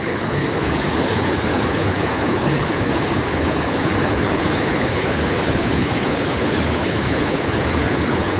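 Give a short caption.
Heavy rain and wind: a steady, dense rushing noise that does not let up.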